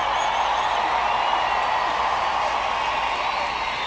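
Large stadium concert crowd screaming and cheering in a steady roar, with shrill individual screams and whistles gliding above it.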